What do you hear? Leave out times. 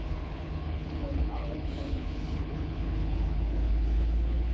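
Interior running noise of a Volvo B8RLE diesel bus heard from the rear of the saloon: a steady low rumble with a faint whine from the engine and driveline that rises and falls in pitch.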